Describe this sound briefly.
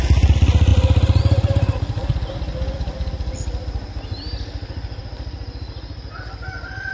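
A motor vehicle passes by.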